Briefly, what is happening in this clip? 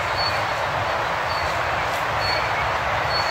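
Steady rushing of a river under birdsong.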